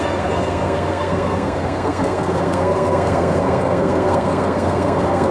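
Steady road and engine noise inside a car cruising at highway speed: an even rumble of tyres and engine with a low hum.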